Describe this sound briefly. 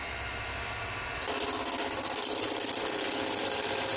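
A couple of knocks.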